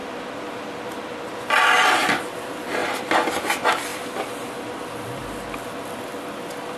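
Masking tape being peeled off a painted plastic model truck cab: a short raspy rip a little over one and a half seconds in, followed by several light clicks and knocks as the hard plastic cab is handled.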